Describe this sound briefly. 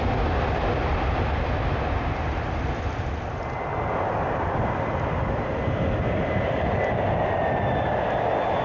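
Boeing 787-8 jet engines on final approach, with a steady whine and rumble, growing to a loud, deep rumble as the airliner touches down and rolls out along the runway.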